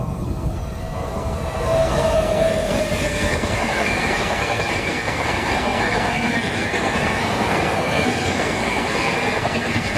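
Passenger train passing close at speed. The sound swells sharply about one and a half seconds in as the front of the train goes by, then holds as a steady loud rush of the coaches' wheels running on the rails.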